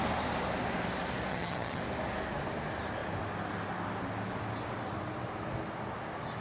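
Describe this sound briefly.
Diesel locomotive engine running with a steady low hum.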